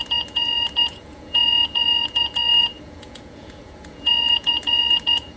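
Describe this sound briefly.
Morse code sidetone from a Quansheng handheld radio's built-in CW firmware: a single pitched beep keyed on and off in groups of short and long elements as CQ and a callsign are sent with the radio's buttons used as a paddle. Faint clicks of the keys come between the beeps.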